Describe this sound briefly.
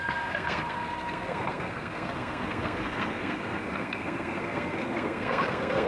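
Munich M-class tram car running on its track: a steady rumble and rattle of wheels and car body throughout.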